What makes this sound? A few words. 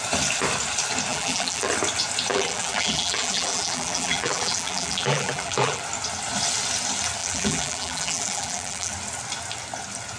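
frying oil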